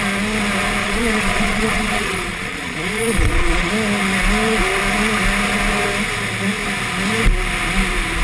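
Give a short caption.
Two-stroke KTM 85 motocross bike engine at race pace, revving up and down through the corners and straights.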